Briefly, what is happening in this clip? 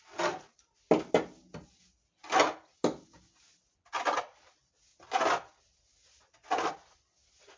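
A pitchfork tossing and turning a pile of wet straw.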